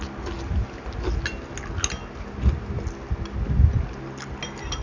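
Eating sounds: spoons clinking and scraping on boiled duck eggs and bowls, with scattered light clicks. Low rumbles come about halfway through and again a little later, over a steady low hum.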